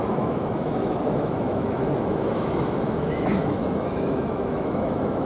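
Steady, even background noise of a large airport terminal hall: a continuous low hum with faint distant voices mixed in, and a brief light click about three and a half seconds in.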